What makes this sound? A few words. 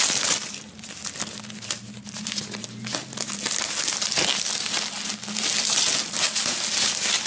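plastic wrap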